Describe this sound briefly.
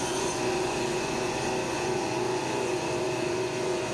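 Steady, loud machine drone filling the butcher shop.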